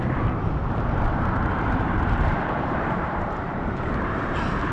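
Road traffic on the highway passing: a steady, loud rushing rumble that swells in the middle and eases off toward the end.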